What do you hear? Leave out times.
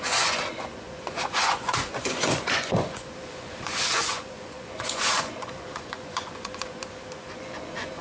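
A flexible spring-steel print sheet with a PETG print stuck to it being handled and flexed: irregular clicks, taps and knocks of plastic and metal, with a few short scrapes as the print is worked loose.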